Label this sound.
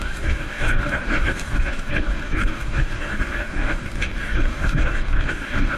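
footsteps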